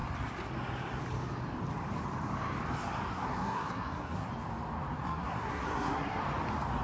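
Orion RD244 Lux compact tractor's KM385 three-cylinder diesel engine running steadily.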